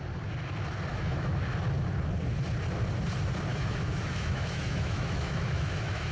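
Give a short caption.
Boeing 737-800's CFM56-7B jet engines roaring on the landing rollout, most likely in reverse thrust.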